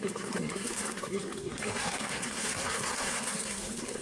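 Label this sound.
water splashing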